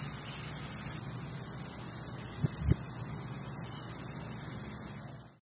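A steady high-pitched hiss with a faint low hum beneath it and a couple of faint clicks near the middle; it cuts off abruptly near the end.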